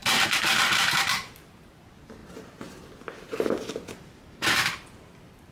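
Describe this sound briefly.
Stiff black waterproof canvas crinkling and rustling as it is handled.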